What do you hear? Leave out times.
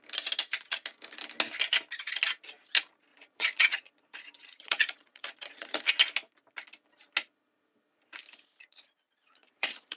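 Rapid, dense clattering and knocking of wooden fingerboard ramps and obstacles being picked up and set down on a wooden table, sped up in a time lapse.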